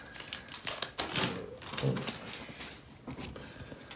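Quick clicks and rustles of trading cards being slid out of a torn foil pack and squared up in the hand, busiest at first and thinning out toward the end.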